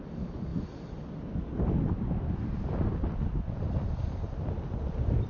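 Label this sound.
wind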